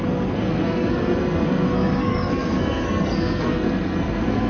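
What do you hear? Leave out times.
Dog food processing machine running steadily: a continuous mechanical drone with a steady hum tone in it.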